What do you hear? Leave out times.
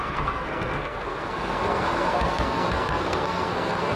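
Garden-scale model train running on its track, heard from a camera riding on it: a steady rushing noise of wheels rolling on the rails.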